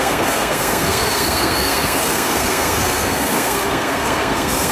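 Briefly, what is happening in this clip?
A steam-hauled passenger train rolling along, heard from beside an open carriage window or doorway: a steady rumble and clatter of wheels on the rails, with faint high wheel squeals coming and going.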